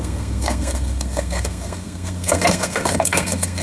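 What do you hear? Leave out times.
Irregular metallic clicks, clinks and scrapes as a VW Mk4 shifter lever and its housing are worked apart by hand on a metal workbench.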